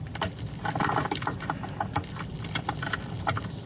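Scattered small clicks and light metallic ticks as a wire end and terminal screw are handled at a pool pump's wiring terminal block.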